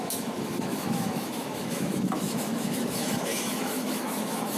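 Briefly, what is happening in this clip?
A toothbrush scrubbing oil onto the rubber window seals of a car door: a continuous rasping rub, broken by scattered light clicks and knocks.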